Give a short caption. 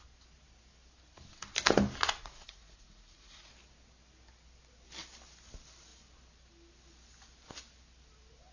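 Shrink-wrapped cardboard phone boxes handled on a table.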